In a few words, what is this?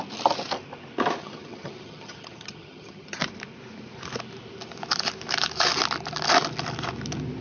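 plastic wrapping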